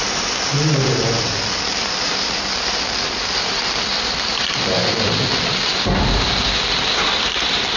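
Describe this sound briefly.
Pyrotechnic fountain (gerb) burning with a steady, sizzling hiss of spraying sparks, its hiss slowly dropping in pitch as it burns, with a few sharp crackles.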